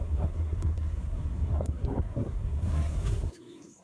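Wind buffeting a handheld phone microphone: a loud, low rumble that swells in gusts, cutting off abruptly about three and a half seconds in, after which faint voices are heard.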